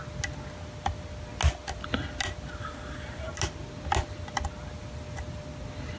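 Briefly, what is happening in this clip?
Lock pick and tension wrench working in the keyway of a Schlage padlock as its pins are picked.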